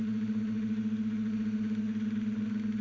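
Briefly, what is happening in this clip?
Quadcopter's electric motors and propellers droning at a steady pitch, heard close up from the camera carried on the craft in flight.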